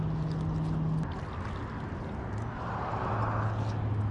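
A steady low engine hum that stops about a second in, then a lower engine hum that starts about two and a half seconds in, over a rushing hiss of background noise.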